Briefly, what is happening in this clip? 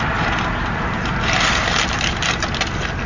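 Close-up chewing of a crusty banh mi baguette, with small crackling crunches of the bread crust.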